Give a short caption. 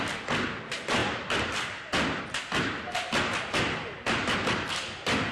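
A step team stepping in unison: stomps on a wooden gym floor and hand claps in a quick, driving rhythm of sharp hits, each echoing briefly in the gym.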